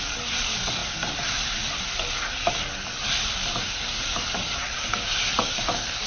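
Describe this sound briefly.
Beef cubes sizzling in hot oil in a metal pot as they brown over high heat, stirred with a wooden spoon. Scattered small ticks and pops run through the steady hiss.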